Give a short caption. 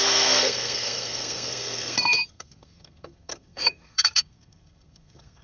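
Metal-cutting band saw running and cutting through 1-inch steel tubing.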